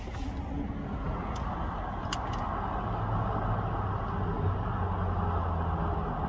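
A truck's engine running as the truck is moved slowly into position, heard from inside the cab: a steady low hum that grows a little stronger midway, with one small click. The sound drops away abruptly near the end.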